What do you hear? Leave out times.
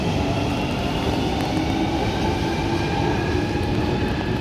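Jubilee line train (London Underground 1996 Stock) pulling out of the platform behind the screen doors: a steady rumble with a faint whine drifting in pitch, echoing in the underground station.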